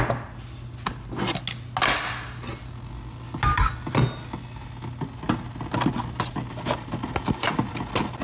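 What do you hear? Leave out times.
Handling sounds at a single-serve pod brewer.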